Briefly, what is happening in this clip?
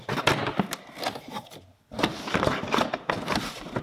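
Plastic inner wheel-arch liner being worked into place behind the wheel-arch edge: scraping, rustling and clicking of plastic against the car body.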